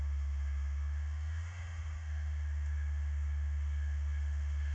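Pickup truck with a snowplow blade idling: a steady low engine rumble that dips briefly about two seconds in.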